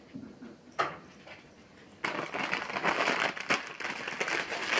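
Plastic grocery bag and packaging crinkling and rustling as it is handled, starting loudly about two seconds in and going on to the end. Before it, one short knock about half a second in.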